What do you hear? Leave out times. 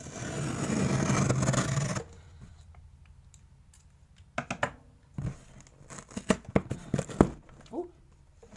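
A cardboard shipping box being opened.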